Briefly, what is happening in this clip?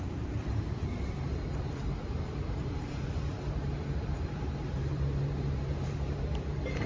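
Steady low rumble and hum of a metro station concourse's machinery and ventilation, with a few faint clicks late on.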